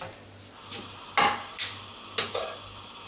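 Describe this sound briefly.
A few sharp clicks and knocks from working a gas stove, its burner knob being set to a low flame and the pan handled. There are four hits.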